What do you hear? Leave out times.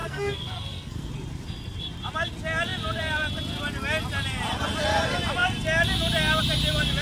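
Voices talking loudly over a steady low rumble of road traffic.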